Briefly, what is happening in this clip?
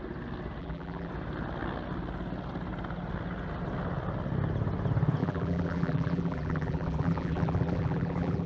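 Firefighting helicopter with a water bucket slung beneath it flying close by, its rotor and engine noise loud and steady throughout.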